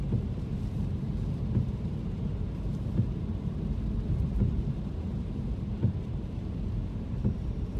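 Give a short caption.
Car cabin noise while driving in the rain: a steady low rumble of tyres on a wet road and the engine, with rain on the car.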